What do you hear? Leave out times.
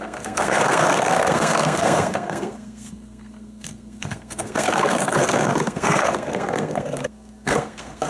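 Turbo Scratcher cat toy: its plastic ball rattles as it rolls around the plastic track, batted along by a cat's paw.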